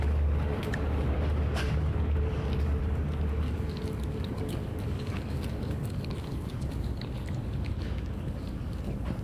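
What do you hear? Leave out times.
A mother cat and her kittens chewing wet food from a plastic tub, with many small, wet, clicking smacks of eating scattered throughout.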